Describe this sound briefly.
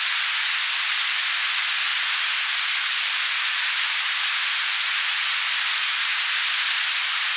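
Steady, even rushing hiss of flowing river water, thin and without any low rumble.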